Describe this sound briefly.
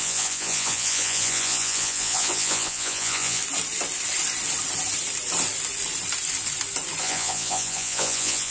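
Mixed vegetables sizzling in oil in a non-stick kadai with a steady frying hiss. A metal spatula stirs them, giving scattered scrapes and taps against the pan.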